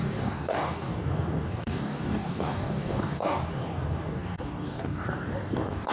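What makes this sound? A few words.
cricket bat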